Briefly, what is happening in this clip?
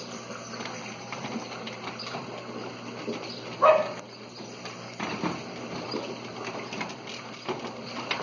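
Black vultures scuffling on a corrugated fibre-cement roof: wings flapping and bodies and feet scraping on the roof sheets, with scattered small knocks over a steady low hum.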